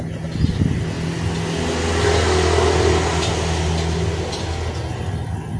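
A sharp clack as the horn-speaker driver's parts are handled, then a low engine rumble that swells over a couple of seconds and fades away.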